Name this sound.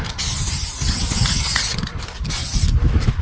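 spray paint can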